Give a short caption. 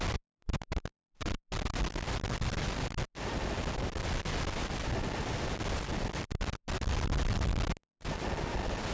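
Loud, even hiss and static from an analog FPV video receiver's audio channel, broken by a number of brief, abrupt dropouts.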